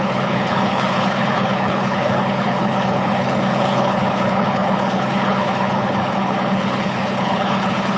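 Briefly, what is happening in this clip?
Simulated diesel engine sound for a model Monighan 10W dragline, running steadily at a low, even note.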